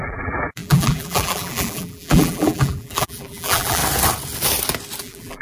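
Plastic cling wrap crinkling and crackling as it is handled over a stainless steel bowl, in irregular rustles with a sharp crackle about two seconds in; it stops about a second before the end.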